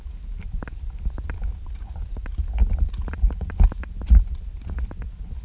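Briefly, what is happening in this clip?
Low, constant rumble and knocking on a camera carried on horseback, from the horse's movement and wind on the microphone, with many scattered sharp knocks.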